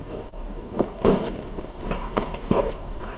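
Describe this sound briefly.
Utility knife blade slitting packing tape along a cardboard box: a run of small scratches, scrapes and clicks.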